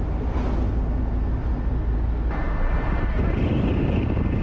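Safari jeep driving along a road, heard from inside the open vehicle: a steady engine and road rumble that grows a little louder and brighter about halfway through.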